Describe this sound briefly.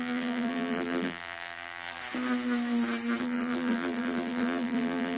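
Dremel rotary tool on a low speed setting, its small sanding drum sanding dried papier-mâché: a steady whine that weakens or drops out briefly a few times.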